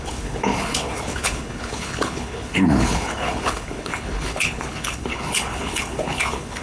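Close-miked eating of crispy fried chicken: biting, chewing and lip-smacking, with sharp wet clicks spread throughout. Two short low falling sounds come about half a second in and a little over two and a half seconds in.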